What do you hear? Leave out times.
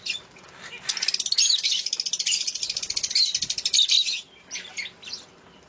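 A flock of lovebirds (peach-faced and Fischer's types) giving short shrill chirps in scattered bursts.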